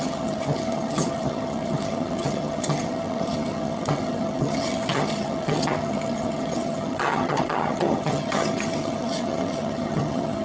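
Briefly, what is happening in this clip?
Wooden spoon stirring thick melted marshmallow in a plastic bowl, with soft scraping and sharp knocks of the spoon against the bowl.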